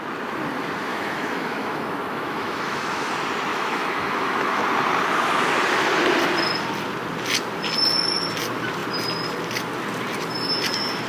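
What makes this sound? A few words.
road traffic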